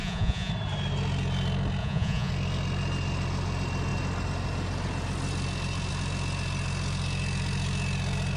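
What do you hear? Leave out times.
International Harvester 1420 combine's diesel engine, with an aftermarket turbo and straight-piped exhaust, idling.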